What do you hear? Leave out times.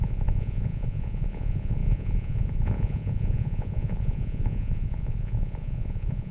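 Toyota Land Cruiser 80 Series driving: a steady low engine and drivetrain rumble that swells and eases a little, with a few faint knocks.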